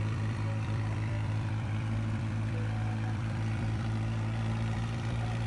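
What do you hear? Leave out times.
Eicher 333 tractor engine running steadily while pulling a loaded sugarcane trolley.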